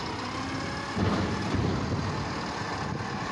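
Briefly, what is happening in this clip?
Automated side-loader garbage truck at work: the diesel engine and hydraulics run steadily while the arm tips a wheelie cart into the hopper and lowers it.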